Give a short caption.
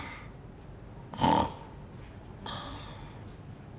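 A man snoring in his sleep.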